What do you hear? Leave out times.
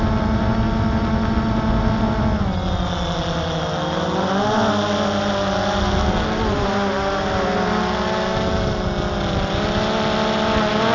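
DJI Phantom 2 quadcopter's electric motors and propellers whirring in flight, recorded by the camera on board, with a steady drone whose pitch wavers up and down as the rotor speeds change.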